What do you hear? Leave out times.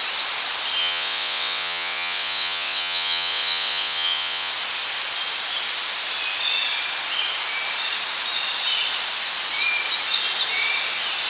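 Many birds calling at once, short repeated high chirps and whistles scattered throughout, over a steady background hiss.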